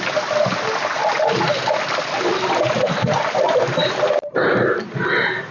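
Small hillside stream trickling and splashing steadily down a gully. It cuts off abruptly about four seconds in, and a few short sounds follow.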